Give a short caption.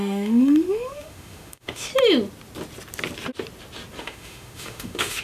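Sheets of paper rustling and crinkling as they are handled and smoothed flat by hand on a cardboard box.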